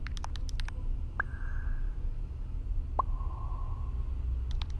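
Rapid clicks of typing on a phone keyboard, then two short text-message alert tones, a higher one about one and a half seconds in and a lower one about three seconds in, each ringing briefly; more typing clicks come near the end. A low steady hum sits underneath.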